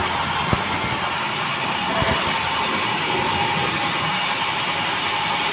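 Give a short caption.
Band sawmill headrig cutting through a bengkirai hardwood log as the log carriage travels.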